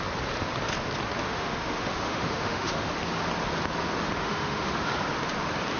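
Youghiogheny River rushing: a steady, unbroken noise of flowing water.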